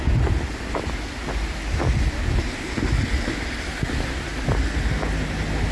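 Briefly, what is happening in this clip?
Footsteps crunching through deep fresh snow, with wind buffeting the microphone in low rumbles.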